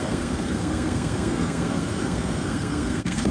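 Steady low room noise, with a brief dropout and then a single sharp click of handling near the end.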